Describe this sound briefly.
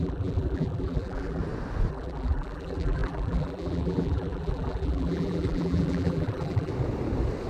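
Whitewater rapids rushing and splashing around a kayak hull, with wind buffeting the microphone.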